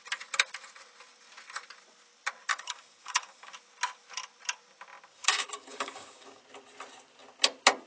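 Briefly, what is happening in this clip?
Irregular small metallic clicks, taps and scrapes of hand work on a headlight switch being fitted under a steel dash.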